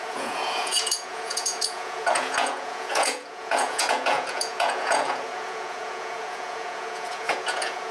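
Metal-on-metal clinks and taps of a large adjustable wrench against a threaded air fitting and the compressor's metal panel as the fitting is fitted and tightened. A cluster of sharp clinks comes in the first half, then a few more near the end.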